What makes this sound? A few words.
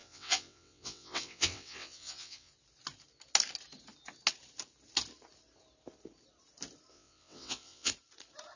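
rooster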